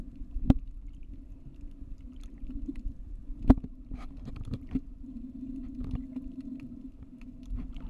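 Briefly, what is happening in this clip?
Muffled underwater sound from a submerged camera: a steady low hum with scattered sharp clicks and knocks.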